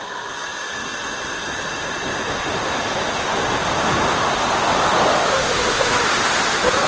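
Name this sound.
model jet engine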